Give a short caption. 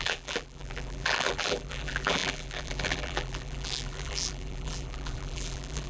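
Scissors snipping short slits into white cardstock, a few separate cuts with paper rustling as the sheet is turned and handled.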